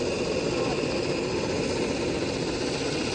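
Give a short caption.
Homemade 4-cylinder oscillating steam engine with gas-fired boiler running steadily as the model boat cruises.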